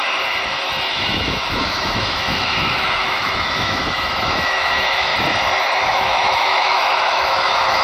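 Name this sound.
airliner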